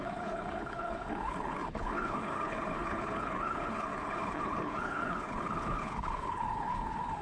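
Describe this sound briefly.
Large electric RC monster truck driving through snow, heard from a camera mounted on the truck: a motor and gear whine that rises and falls with the throttle, over the rumble of the tyres.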